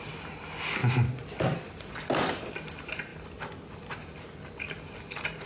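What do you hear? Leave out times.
A person chewing a mouthful of hamburger, with a few short, sharp noises.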